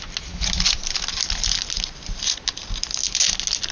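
Plastic wrapper of a paper pad crinkling as it is handled and turned over, in irregular rustles and small crackles.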